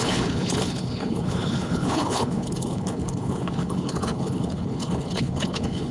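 Purse being rummaged through by hand: rustling with scattered small clicks and clinks of the things inside, a little louder about one and a half seconds in.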